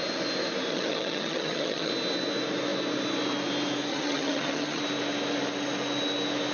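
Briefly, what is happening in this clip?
BAC Strikemaster's Rolls-Royce Viper turbojet running at taxi power, heard from the cockpit: a steady rushing noise with a high turbine whine and a lower hum that shift slightly in pitch.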